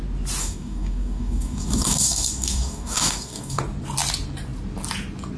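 Crisp fried food crunching as it is bitten and chewed close to the microphone: about five or six separate crunches, the loudest about two seconds in.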